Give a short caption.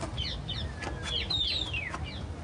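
Birds chirping and calling in many short, mostly falling notes, scattered through the whole stretch, over a low steady rumble.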